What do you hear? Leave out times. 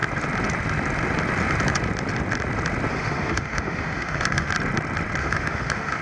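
ABG VAP moped's small two-stroke engine running steadily under way, heard up close, with scattered light clicks and rattles.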